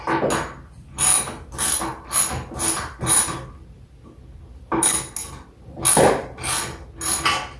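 Ratchet wrench clicking as bolts are tightened into a wooden frame, in two runs of quick back-and-forth strokes, about two a second, with a short pause about four seconds in.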